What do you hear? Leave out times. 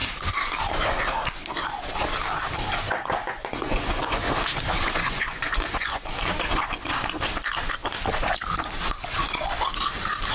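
Close-miked crunching and chewing of frozen cherries: a dense, unbroken run of crisp crackles and bites.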